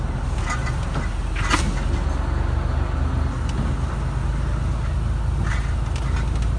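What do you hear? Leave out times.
Truck engine running steadily, heard from inside the cab as it drives along a rough dirt field track. A few sharp knocks and rattles come from the bumps.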